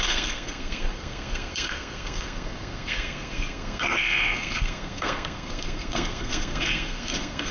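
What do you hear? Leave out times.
Old solar cells being scraped and pried out of a panel where they are set in resin.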